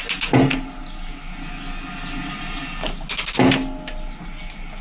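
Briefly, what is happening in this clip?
Spark plug tube wrench clicking and knocking on a Yamaha F6 outboard's spark plug and cylinder head as the plug is turned and tightened: scattered sharp metal clicks, some single, some in quick runs of several.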